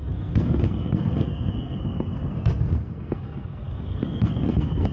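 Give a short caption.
Aerial firework display: shells bursting in a long irregular series of sharp bangs and booms over a continuous low rumble.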